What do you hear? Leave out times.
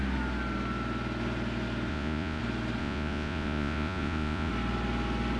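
Miller Trailblazer 302 Diesel welder-generator's Kubota three-cylinder diesel engine running at a steady speed.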